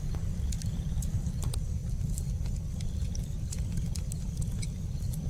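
Wood fire burning in a fire pit: irregular sharp crackles and pops over a steady low rumble.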